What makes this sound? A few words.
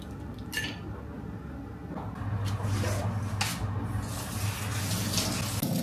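water tap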